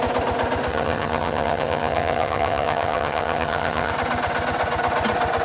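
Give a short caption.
Kubota RT 140 DI walking tractor's single-cylinder diesel engine running steadily, a rapid even beat of firing pulses, as the tractor works its way across dry, broken ground.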